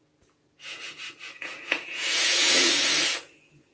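A man taking a pull on a handheld vape: faint drawing sounds and a click, then a loud hissing breath lasting about a second and a half that stops short.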